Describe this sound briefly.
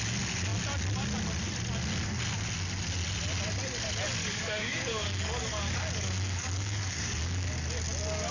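Several demolition-derby cars' engines running and revving loudly, mixed with a crowd shouting and cheering.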